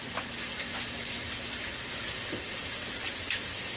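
Spice masala frying in oil in an open aluminium pressure cooker: a steady soft sizzle with a light crackle now and then.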